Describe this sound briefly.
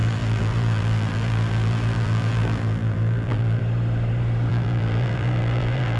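Motorcycle engine running at a steady cruising speed, a constant even hum over a continuous hiss of wind and tyres on the wet road.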